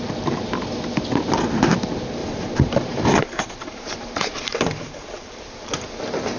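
Tropical-storm rain falling in a steady hiss, with irregular sharp taps of drops landing close by; the loudest taps come about one and a half seconds in and just before three and a half seconds in.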